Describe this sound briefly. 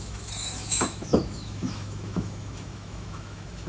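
Small bird chirping faintly and repeatedly, short falling chirps in quick runs of two or three, with a few soft knocks and thumps.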